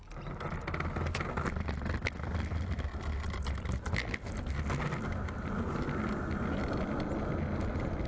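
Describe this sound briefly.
Knobby bicycle tyres of a bikeboard rolling over brick paving and asphalt, heard from a camera mounted down by the wheel. It starts quieter with a few sharp clicks.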